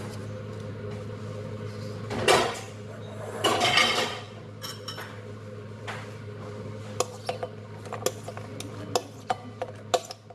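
Glass bowls knocking and clinking against a large glass mixing bowl as chopped vegetables and olives are tipped in: two short scraping rushes of food sliding out a few seconds in, then a run of sharp clinks in the second half. A steady low hum runs underneath.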